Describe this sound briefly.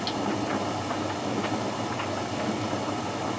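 Hoover VisionHD VHC 681B condenser tumble dryer running on its bone dry sensor cycle: a steady whir of the motor and fan with the drum tumbling laundry, and a few light clicks.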